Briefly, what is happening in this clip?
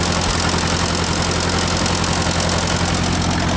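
International Harvester 350 Utility tractor's four-cylinder gasoline engine idling steadily.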